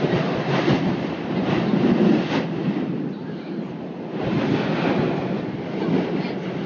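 Mount Yasur's vent erupting: a loud, continuous rumbling rush of escaping gas and ash. It swells several times and fades toward the end. The loudness comes from gas building up under the vent and blasting out.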